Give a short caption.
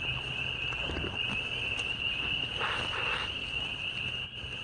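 A steady, high-pitched chorus of night insects, with a few faint rustling noises.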